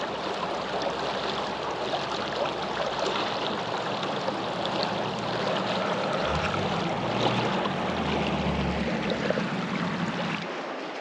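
The glacier-fed Savage River rushing steadily, with a low rumble about six and a half to nine and a half seconds in. The rush drops away a little shortly before the end.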